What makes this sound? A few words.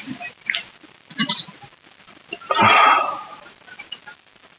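keyboard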